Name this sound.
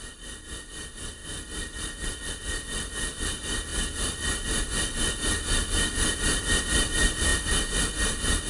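soundtrack drone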